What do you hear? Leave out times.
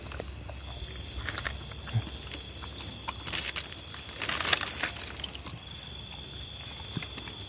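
A plastic bag crinkling in a few short bursts as a hand rummages through the food in it.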